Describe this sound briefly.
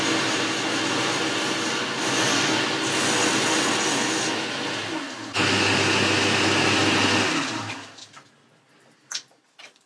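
Boxford metal lathe running, turning a metal bar with the cutting tool, a steady machining noise.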